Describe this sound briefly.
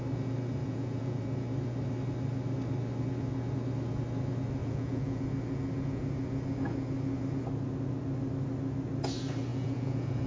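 Steady low mechanical hum, unchanging throughout, with a few short sharp clicks.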